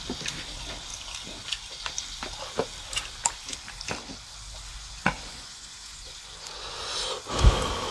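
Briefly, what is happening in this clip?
Close-miked wet chewing of grilled chicken skewers (yakitori), with many small sharp mouth clicks.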